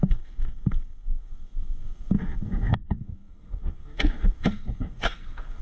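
Footsteps and gear knocking from a paintball player moving over grass and crouching behind cover: an irregular string of thumps and sharp clicks over a steady low rumble.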